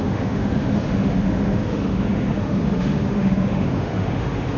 "Terrace at sunset in the time of COVID19, one year after" Soundscape
Chapter CLXII of Ascolto il tuo cuore, città. I listen to your heart, city
Wednesday, March 17th 202I. Fixed position on an internal terrace at San Salvario district Turin, 1 year and 1 week after first lockdown due to the epidemic of COVID19.
Start at 6:45 p.m. end at 7:13 p.m. duration of recording 27'45''